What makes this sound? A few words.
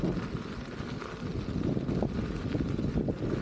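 wind noise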